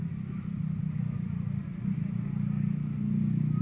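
A steady, low engine rumble, like a motor vehicle idling or running slowly nearby, growing a little louder near the end.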